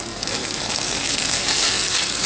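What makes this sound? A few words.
plastic wrap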